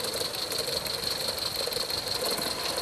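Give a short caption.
Coal-fired Gauge 1 live-steam model locomotive running with its coaches, giving a rapid, steady clatter of exhaust beats and wheels on the rail joints, with a steady high tone over it.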